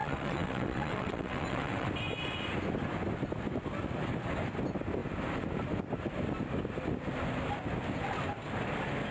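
Loud, steady road and engine noise of a moving vehicle, with a short horn toot about one and a half seconds in.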